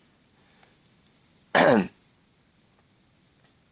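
A man clears his throat once, briefly, about two seconds in, the pitch dropping as it goes.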